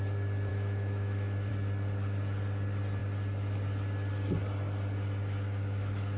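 A steady low electrical appliance hum with a faint higher whine over it, broken by a single click about two-thirds of the way through; the hum cuts off abruptly near the end, leaving a quieter hiss.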